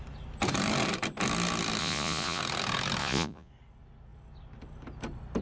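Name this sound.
impact driver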